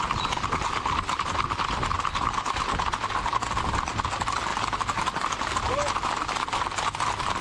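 Horses' hooves clip-clopping steadily, many hoofbeats overlapping in a dense patter.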